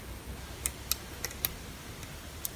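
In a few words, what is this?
multimeter probes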